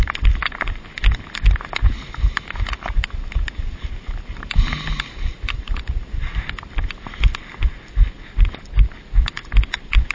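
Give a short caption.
A runner's footfalls jolting a body-worn action camera.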